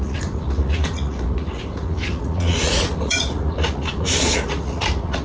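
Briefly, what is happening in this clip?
Metal chopsticks clicking and tapping against a porcelain bowl as food is picked up, mixed with quiet chewing.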